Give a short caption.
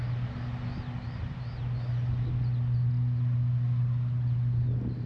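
A steady low engine drone.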